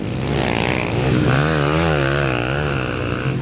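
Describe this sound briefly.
Pit bike engines revving and backing off repeatedly as the bikes ride past through mud, the pitch rising and falling with the throttle. More than one bike is heard at once.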